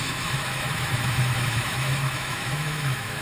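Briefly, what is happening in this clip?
Kawasaki ZX-10R's inline-four engine running at a steady cruise under heavy wind rush.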